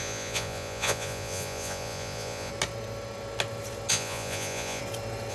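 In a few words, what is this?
hand tools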